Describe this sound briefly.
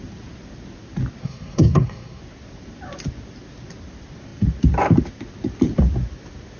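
Bengal kitten's paws tapping and scrabbling on a hard plastic storage-box lid: a scattering of light knocks and scratches.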